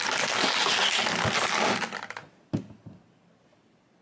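Thin clear plastic blister packaging crackling and crinkling loudly as toy figures are pushed out of it, for about two seconds. A single sharp click follows, then near silence.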